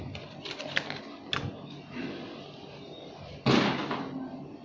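A few light clicks and taps of things being handled on a tabletop, then one loud, sudden thump a little past halfway through, dying away within half a second.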